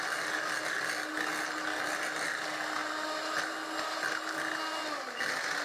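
Electric mixer running steadily as it beats a cheesecake filling of cream cheese, condensed milk and cream. Its pitch dips briefly near the end, then it is switched off.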